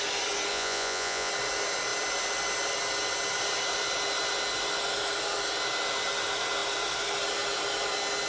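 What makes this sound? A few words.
heat gun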